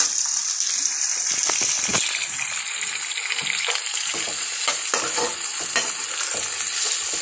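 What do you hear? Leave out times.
Chopped onions sizzling in hot mustard oil in a steel kadhai: a steady frying hiss. A perforated steel spatula stirring them clinks and scrapes against the pan at irregular intervals.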